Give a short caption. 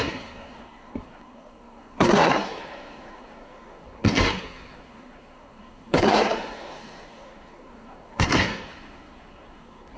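A 500-gram multishot consumer firework cake firing peony shells with pistil and crackling palm effects.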